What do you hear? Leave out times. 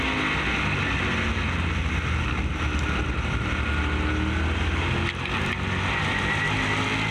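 Open-wheel race car's engine heard onboard at racing speed, its pitch climbing on the straights and easing off into the turns over and over, lap after lap.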